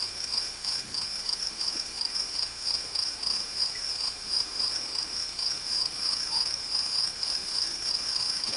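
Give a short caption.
A high-pitched insect chorus trilling steadily with a fast pulse, typical of crickets.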